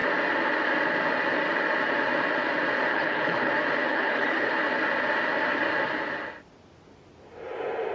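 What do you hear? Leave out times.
Steady receiver hiss from a Murphy 1500 CB base station on an empty channel 36, with no station coming back.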